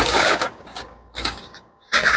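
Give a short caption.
Plastic postal mailer crinkling and rustling in repeated irregular bursts as it is handled and opened.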